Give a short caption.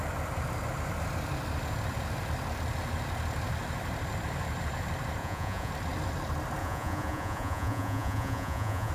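Engine of a sand-pumping boat running steadily, a low continuous drone.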